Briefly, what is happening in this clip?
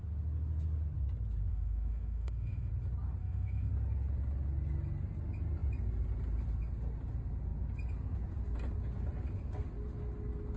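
Bus engine and road noise heard from inside a moving bus.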